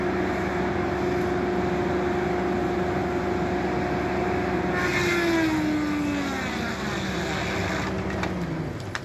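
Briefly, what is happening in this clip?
Wheeled feller buncher running steadily.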